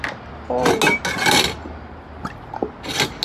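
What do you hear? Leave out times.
Plastic Elmer's glue bottles being opened and squeezed over small tin pails: scattered clicks, scrapes and rubbing noises.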